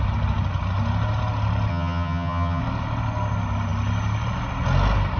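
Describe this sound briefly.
Heavy diesel engine of a John Deere 670CH motor grader running under load as it grades the ground, with a thin high whine that wanders in pitch.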